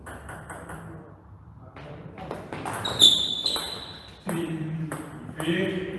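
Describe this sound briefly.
Table tennis rally.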